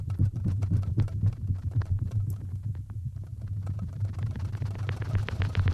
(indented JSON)
{
  "title": "local guy shows old reel tape in the wind",
  "date": "2009-07-08 12:35:00",
  "description": "old reel tape used for scaring birds away from strawberry patch",
  "latitude": "58.71",
  "longitude": "27.13",
  "altitude": "33",
  "timezone": "Europe/Tallinn"
}